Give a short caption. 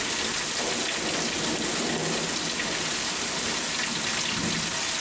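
Steady rain from a severe thunderstorm, with many small drop ticks.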